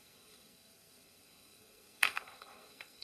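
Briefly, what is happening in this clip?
Plastic lipstick tube and cap being handled.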